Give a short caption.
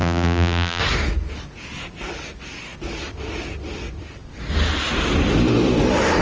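A cotton ball rubbed and brushed against the metal mesh grille of a Røde NT-USB Mini microphone, heard right on the capsule.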